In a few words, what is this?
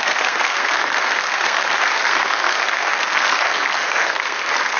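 audience applause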